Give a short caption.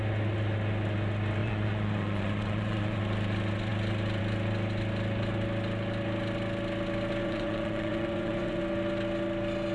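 Goggomobil's air-cooled two-stroke twin-cylinder engine running steadily under way, heard from inside the small car.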